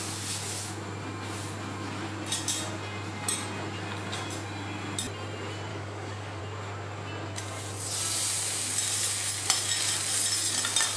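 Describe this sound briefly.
Salmon fillet searing on a flat steel teppanyaki griddle.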